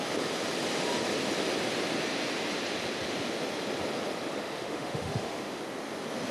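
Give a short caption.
Sea surf washing steadily on a shingle or sand beach, with some wind on the microphone.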